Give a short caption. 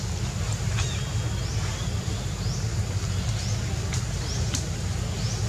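Outdoor ambience: a steady low rumble.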